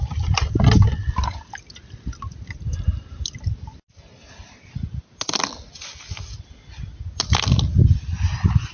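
Wet plaster mortar being worked, in irregular wet bouts of sound with a short lull about halfway through.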